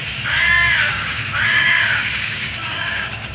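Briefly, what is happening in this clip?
Crows cawing over and over, harsh calls in quick series.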